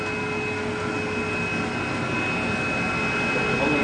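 Steady whirring of a motor-driven blower with a high whine over it. It starts abruptly just after the start and holds at an even level.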